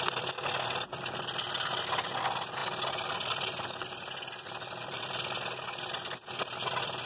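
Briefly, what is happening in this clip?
Scroll saw running with a number 5 blade, the blade sawing steadily through a 1/4-inch poplar board while interior fretwork is cut. The sound breaks off briefly several times.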